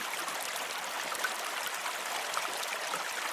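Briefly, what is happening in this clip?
Flowing water running steadily: an even rushing with many small splashy ticks and drips.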